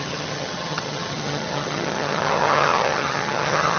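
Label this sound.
jet aircraft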